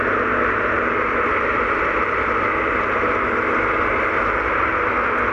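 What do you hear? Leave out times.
Claas Jaguar 870 self-propelled forage harvester running under load, chopping maize and blowing it through the spout into a trailer, with a tractor running alongside: a steady, heavy mechanical drone.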